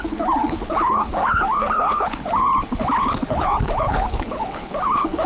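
A crowd of rabbits scrambling and jostling, with patter and rustling of paws on grass. Over it runs a string of short squeaky calls that bend in pitch, a few a second.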